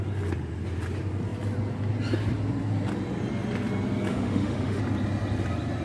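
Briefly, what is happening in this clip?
Road traffic.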